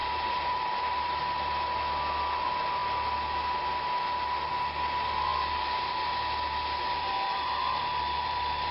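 Miniature wind tunnel's fan running steadily: a constant whir with a high whine over a low hum that dips briefly every three seconds or so.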